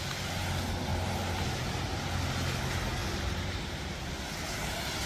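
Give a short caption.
Cars passing on a wet street: tyre hiss swells and fades several times over a low engine hum.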